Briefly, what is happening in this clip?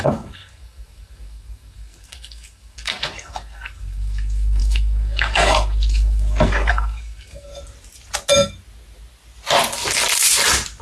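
Crunchy bead-filled slime being squeezed and kneaded by hand.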